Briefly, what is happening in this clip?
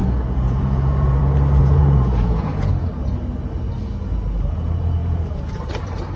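A sharp knock.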